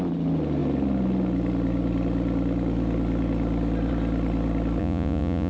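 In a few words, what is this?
car exhaust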